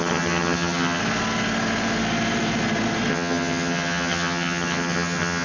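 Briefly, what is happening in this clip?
John Deere 2038R compact tractor's three-cylinder diesel engine running steadily.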